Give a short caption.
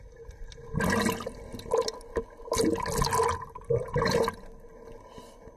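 Muffled water sloshing and bubbling, heard with the microphone underwater. A steady faint hum runs underneath.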